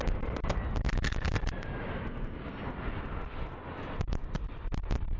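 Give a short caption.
Heavy wind buffeting on the microphone, loud and unsteady, over the rumble of a Boeing 767-300ER's jet engines as the airliner rolls along the runway.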